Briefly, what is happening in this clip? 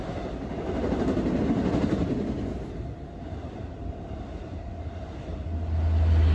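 Long Island Rail Road train of bilevel coaches passing at speed along the platform, a continuous rumble of engine and wheel noise.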